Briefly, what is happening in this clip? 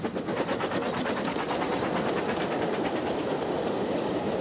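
Narrow-gauge steam locomotive working a train.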